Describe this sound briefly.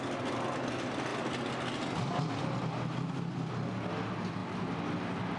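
Several stripped-down race cars running at once on a dirt track, their engines revving up and easing off in rising and falling pitches as they circle and pass.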